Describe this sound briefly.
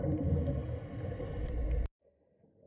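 Underwater sound through a diving camera: a scuba diver's regulator breathing.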